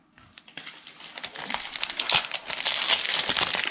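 Plastic trading-card pack wrapper crinkling as it is handled and crumpled, starting about a second in and growing denser and louder.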